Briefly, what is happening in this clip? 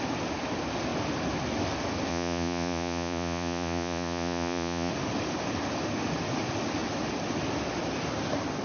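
River rapids: white water rushing over and around boulders, a steady, unbroken wash of noise.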